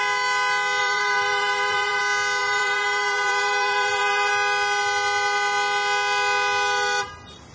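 Aftermarket Capslock copper-coil car horns on a Maruti Suzuki Ciaz held down in one long continuous blast, two steady notes sounding together, cutting off suddenly about six and a half seconds in.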